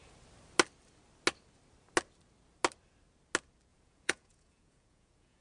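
Six chops of a Schrade SCHF10 survival knife's thick blade biting into a wet log, sharp and evenly spaced, a little over one a second.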